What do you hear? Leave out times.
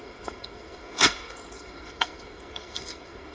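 Hatchet splitting wood on a chopping block: about ten sharp, irregularly spaced chops.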